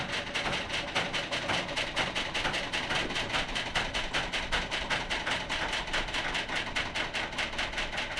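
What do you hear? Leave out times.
Hydraulic pump running steadily with a fast, even pulsing while hydraulic cylinders lower the deck of a Wisdom Himalaya carnival ride.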